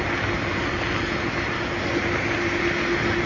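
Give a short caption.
Boeing 747-400ERF's four jet engines running.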